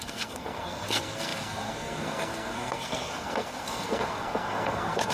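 Hand work on metal parts: sharp clicks and knocks at irregular intervals, over a steady low hum.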